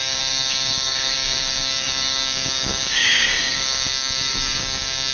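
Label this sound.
welding arc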